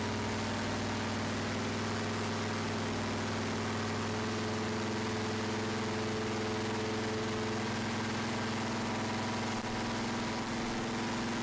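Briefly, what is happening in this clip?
Freshly rebuilt 461 cubic inch Pontiac V8 running at a steady idle on an engine dyno, on its very first run after the rebuild.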